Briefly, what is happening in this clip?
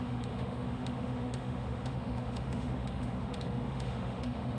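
Steady low hum with faint, scattered clicks.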